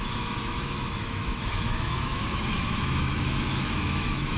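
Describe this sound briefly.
Tractor engine running steadily, heard from inside the cab.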